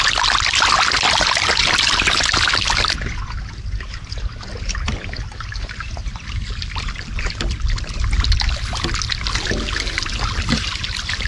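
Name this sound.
water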